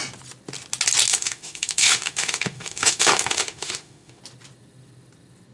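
Foil wrapper of an Upper Deck Artifacts hockey card pack crinkling in several quick rustles as the pack is opened and the cards are slid out, stopping about three and a half seconds in.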